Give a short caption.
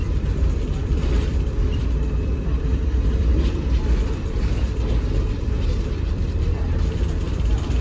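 Volvo B7RLE bus's six-cylinder diesel engine heard from inside the passenger saloon while the bus drives, a steady low rumble.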